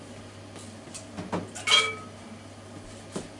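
A few light knocks and one short ringing clink of tableware being handled, over a steady low hum.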